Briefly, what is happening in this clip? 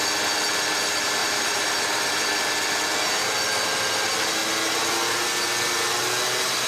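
Bacharach diesel injection pump test stand running steadily, spinning a Cummins VE rotary injection pump that feeds test injectors.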